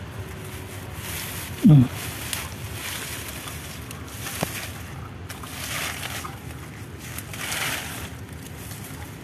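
Dry grass and leaf litter rustling in repeated swishes as a wooden stick rakes and pokes through it, with a few light clicks. A short voice sound, the loudest thing, about one and a half seconds in.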